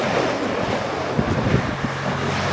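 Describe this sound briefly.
Wind noise on the microphone over road traffic.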